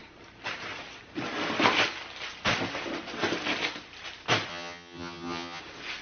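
Packing-paper stuffing rustling and crinkling as it is pulled by hand out of a leather tote bag, in a series of uneven rustles.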